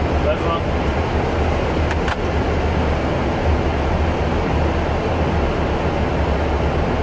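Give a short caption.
Steady flight-deck noise of a Boeing 777-300ER in flight on approach.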